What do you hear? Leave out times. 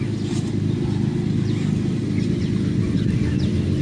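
A vehicle engine running steadily, a low drone, with birds chirping faintly over it.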